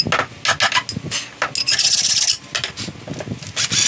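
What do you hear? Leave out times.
Power drill spinning a wire wheel brush against the rusty steel head of a ball peen hammer, scrubbing off rust. A steady motor whine over a high scratchy hiss, broken by many brief pauses.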